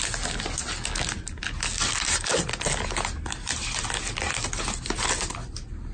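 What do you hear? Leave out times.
Wrapper of an Allen & Ginter baseball card pack crinkling and tearing as it is pulled open by hand: a run of sharp crackles.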